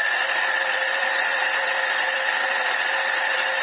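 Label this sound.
lathe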